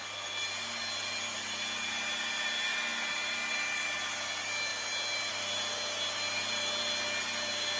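Compact machine polisher with a foam pad running steadily against a car headlight lens, a constant motor whine. This is the polishing stage of a headlight restoration, after the lens was wet-sanded with 2000 and then 5000 grit, to bring it to a high gloss.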